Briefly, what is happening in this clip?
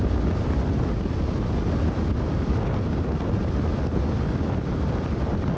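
Steady wind rush buffeting the microphone of a Honda X-Blade motorcycle held flat out at top speed. The bike's single-cylinder engine runs steadily underneath.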